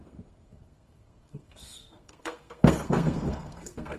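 Handling noise from assembling a brush cutter on a wooden workbench: a short scrape about two seconds in, then a clunk and rattle near the end as the shaft and plastic loop handle are moved.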